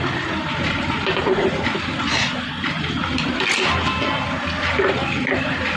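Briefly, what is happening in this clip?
Small plastic toy pots and pans being handled and set down on a table: about half a dozen light plastic clicks and taps.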